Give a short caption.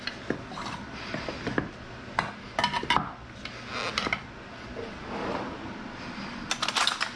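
Serving spoon and utensils clinking and scraping against pans and serving dishes while food is plated, in many short, irregular clinks.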